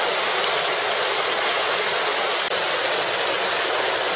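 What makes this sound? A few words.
river rapids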